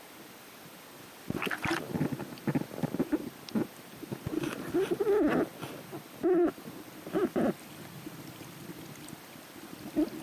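Scuba diver's regulator breathing heard underwater: an irregular run of bubbly bursts, several with a low pitched note, starting about one and a half seconds in and stopping about eight seconds in.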